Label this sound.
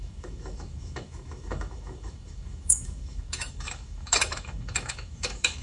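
latch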